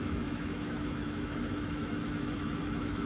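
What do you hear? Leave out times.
Four-spindle CNC woodworking router and its dust extraction running: a steady machine hum with one constant mid-pitched tone and an even rush of air.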